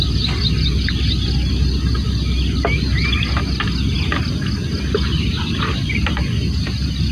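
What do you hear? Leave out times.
Steady low outdoor rumble.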